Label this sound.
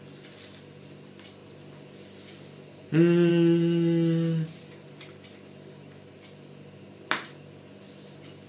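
humming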